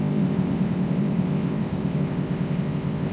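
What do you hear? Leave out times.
Steady mechanical drone of a running machine, with a constant low hum that does not change.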